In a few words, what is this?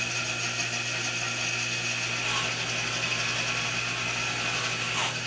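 bench buffer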